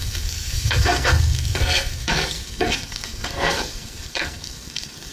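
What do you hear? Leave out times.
Crumbled smoked breakfast sausage sizzling on a hot steel flat-top griddle while a metal spatula scrapes and taps the griddle top, chopping and turning the meat.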